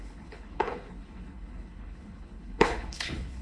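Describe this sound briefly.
Wooden whack-a-mole cat toy knocking as its pegs are pushed and the toy mouse pops through the holes while a cat paws at it. A few separate sharp wooden knocks come first.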